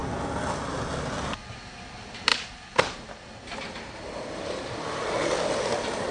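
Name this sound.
skateboard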